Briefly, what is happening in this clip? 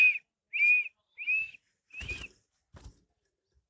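A person whistling four short, evenly spaced high notes, each rising and falling slightly in pitch.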